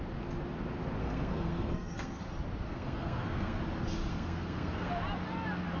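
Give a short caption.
Wind buffeting the camera microphone in an uneven low rumble, with distant voices of players and spectators calling out across the field.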